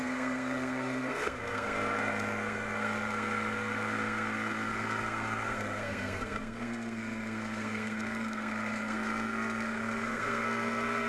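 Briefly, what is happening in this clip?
Onboard sound of a vintage heavyweight production racing motorcycle's engine running at high revs. Its pitch climbs slowly.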